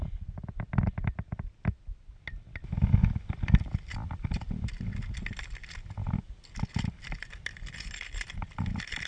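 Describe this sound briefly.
Close handling noise: irregular clicks, taps and rustles as hands change a fishing lure on the line.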